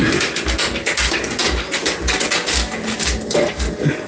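Light, irregular crinkles and clicks of deli paper and cheese slices being handled: slices of American cheese peeled apart and laid down by hand.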